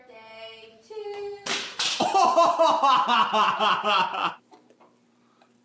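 A woman singing a few held notes, then loud laughter and shrieking for about three seconds that stops abruptly; near silence with a faint hum follows.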